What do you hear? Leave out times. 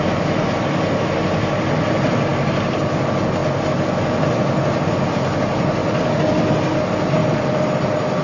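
A truck's diesel engine running steadily, heard from inside the cab while driving, with tyre hiss on a wet road.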